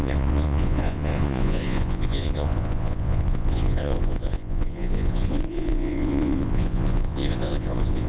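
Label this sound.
bus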